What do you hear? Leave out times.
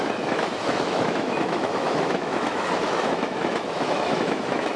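Milwaukee Road 261, a 4-8-4 steam locomotive, approaching with its whistle sounding a chord of several notes in long blasts.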